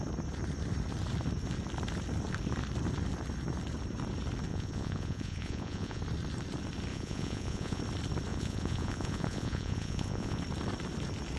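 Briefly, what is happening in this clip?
Steady rushing wind noise on the microphone of a camera carried along by a Gotway MSuper3 electric unicycle riding a gravel path, with its tyre rolling over the gravel.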